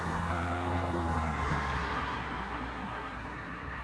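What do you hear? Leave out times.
Lockheed C-130 Hercules military transport aircraft flying over.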